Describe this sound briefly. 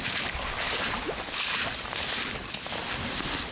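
Wind buffeting the microphone with a heavy low rumble, over rustling and scattered small knocks as someone moves through dry grass and among gear in an inflatable boat.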